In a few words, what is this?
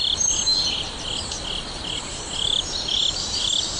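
cricket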